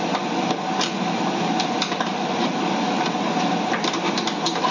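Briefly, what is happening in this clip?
Steady mechanical drone of ventilation machinery, with scattered light metallic clicks and taps from an adjustable wrench working the nuts of a cart's caster wheels.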